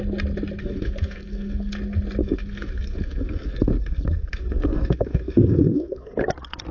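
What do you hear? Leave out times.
Underwater sound from a diver's camera just below the surface: constant crackling and clicking over a low rumble.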